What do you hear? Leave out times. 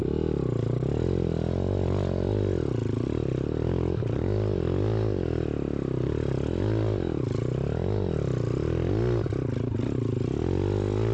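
Pit bike's single-cylinder four-stroke engine revving hard up a steep dirt climb, its pitch rising and falling again and again as the throttle is worked.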